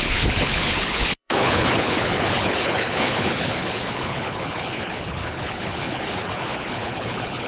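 Heavy rain hissing with wind on the microphone, then after an abrupt cut about one and a half seconds in, a steady rush of fast floodwater pouring down a street.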